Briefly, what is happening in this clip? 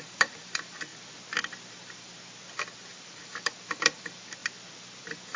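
Light, irregular metallic clicks and ticks of a thin Peterson 0.015-inch pick working the pins of a five-pin EMTEK cylinder lock held under a tension wrench, during single-pin picking. The clicks come in scattered clusters.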